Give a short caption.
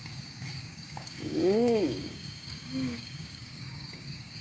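Night insects trilling steadily.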